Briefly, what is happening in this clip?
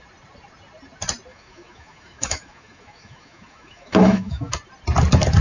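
Computer keyboard typing: a few lone key clicks.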